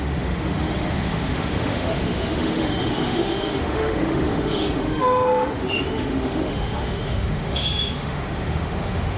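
Busy road traffic: a steady wash of engine and tyre noise, with a short vehicle horn toot about five and a half seconds in and a few brief higher toots after it, and people talking in the background.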